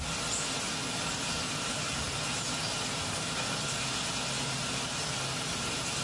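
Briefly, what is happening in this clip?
Steady rushing noise, a low rumble with hiss, from the dance piece's soundtrack.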